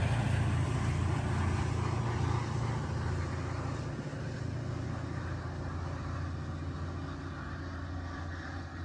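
MBTA commuter rail diesel locomotive, an EMD F40PH, running under power with a deep, steady engine drone and rail rumble that fade gradually as the train pulls away.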